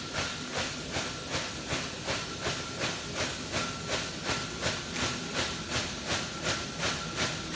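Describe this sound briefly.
Robinette Model 3300 HSU paper tuber running: a steady machine hum and a thin steady whine.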